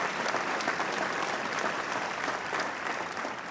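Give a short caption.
Large crowd applauding, many hands clapping at once.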